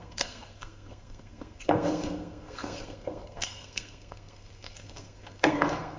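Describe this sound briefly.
Close-up eating sounds from mutton curry and rice eaten by hand: chewing, biting and wet mouth clicks and smacks, with three louder mouth noises spread through. A faint steady low hum runs underneath.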